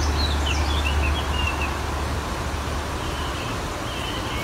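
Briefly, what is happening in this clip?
Small birds chirping and singing over a steady outdoor background hiss.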